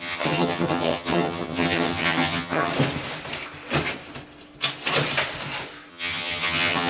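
Foam packing piece being pulled off an air purifier, the foam rubbing and scraping, with a plastic bag rustling in irregular bursts and two short pauses in the second half.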